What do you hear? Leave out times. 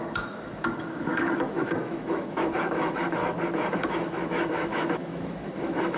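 Steel fuel valve housing of a Burmeister & Wain K-GF engine having its mating surfaces ground by hand with a grinding tool.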